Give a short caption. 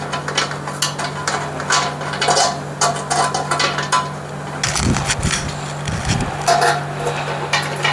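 Scattered, irregular small metal clicks and clinks as washers and nuts are fitted by hand onto the heating-element terminal bolts inside a steel sterilizer drum, over a steady low hum. A couple of dull bumps come late on as the drum is handled.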